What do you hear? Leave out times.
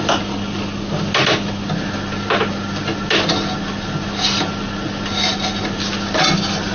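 Scattered light metallic clinks, taps and rubbing from hands working a thin feed pipe through the steel frame tube of a miniature-railway riding car, with a spanner held at the frame plate.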